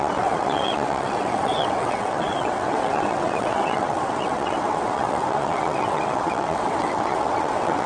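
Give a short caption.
Mixed flocks of migratory water birds calling as they fly over the bay.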